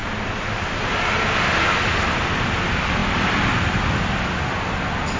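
Steady rushing background noise that swells a little about one and a half seconds in, with a few short clicks near the end.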